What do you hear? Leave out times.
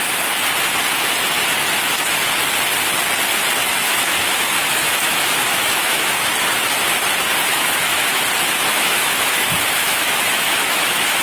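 Heavy downpour falling steadily: a dense, even hiss of rain on the surfaces around, unchanging throughout.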